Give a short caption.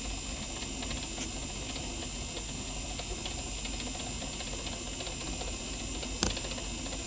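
Small geared motor of a rotating display turntable running with a steady mechanical whir. A few sharp clicks break in.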